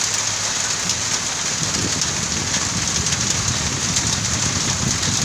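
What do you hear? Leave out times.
Heavy rain pouring onto pavement, a steady hiss.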